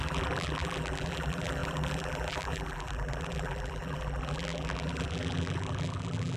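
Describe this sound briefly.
Toyota Hilux pickup's engine running as it drives off.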